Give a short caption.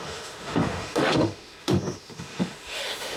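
Scattered knocks, clicks and thumps of a man moving about inside a small wooden shed.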